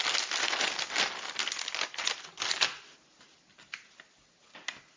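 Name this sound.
plastic packaging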